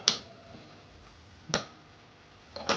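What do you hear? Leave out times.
Small plastic clicks and taps from jumper-wire connectors being handled and pushed onto an Arduino Uno's header pins. The clicks come at irregular moments.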